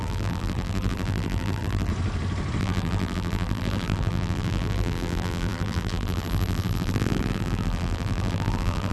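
Street ambience dominated by motorbike engines running and idling, with a steady low hum throughout.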